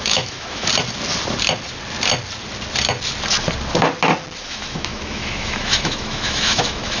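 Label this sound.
ratchet wrench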